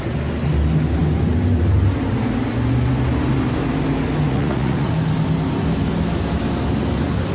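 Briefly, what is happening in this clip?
City bus running, heard from inside the cabin: a steady low rumble of engine and road noise.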